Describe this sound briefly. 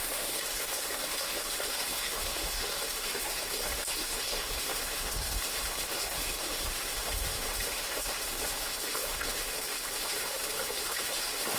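Waterfall spilling over rock ledges into a pool: a light, splashing trickle.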